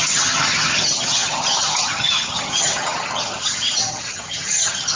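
Scattered short, high-pitched animal chirps over a steady outdoor hiss.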